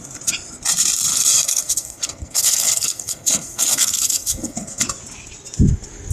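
Stick arc welding: the electrode's arc crackling and sputtering in irregular bursts, dying away about four seconds in as the welding rod burns down to its end.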